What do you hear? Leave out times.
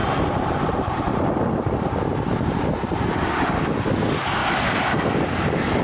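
Jet engine roar from a CRJ regional jet on the runway.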